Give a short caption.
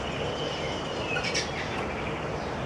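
Short, high chirps scattered irregularly throughout, over steady low background noise.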